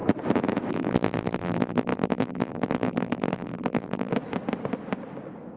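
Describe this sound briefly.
Aerial fireworks shells bursting.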